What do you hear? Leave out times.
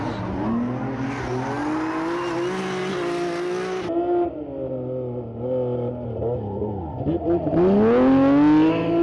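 A BMW E36 3 Series coupé sprint-rally car being driven hard: the engine revs up and drops back again and again through gear changes, with tyres squealing as it slides through the corners. The sound jumps abruptly in loudness several times.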